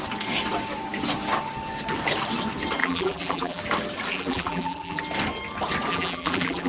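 Water sloshing and splashing, with many small irregular splashes and drips.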